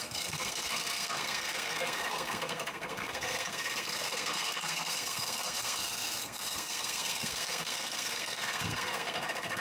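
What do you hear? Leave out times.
Homemade carbide-insert turning tool cutting a spinning wooden block on a wood lathe: a steady scraping hiss of wood being sheared.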